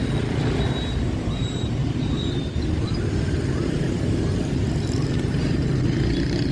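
Steady city street traffic: engines of passing vehicles and road noise in a continuous low rumble.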